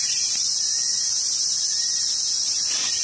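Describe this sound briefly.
Steady high-pitched chorus of forest insects, with a faint rustle or footstep a couple of times.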